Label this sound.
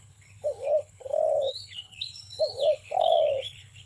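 dove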